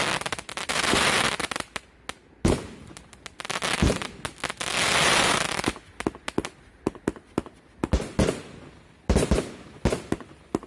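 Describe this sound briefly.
136-shot firework cake firing in rapid succession: sharp reports from the shots and bursts, alternating with longer crackling bursts.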